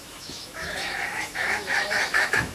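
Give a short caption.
Farmyard poultry calling.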